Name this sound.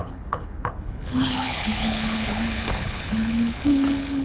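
chopping and frying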